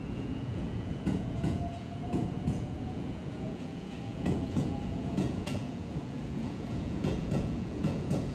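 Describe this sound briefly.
Electric commuter train pulling out of a platform: a rising motor whine as it gathers speed and a long run of sharp wheel clacks over rail joints and points.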